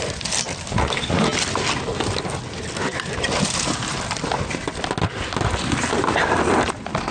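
Footsteps and scuffing, heard as a string of irregular clicks and knocks that grow sharper in the last few seconds.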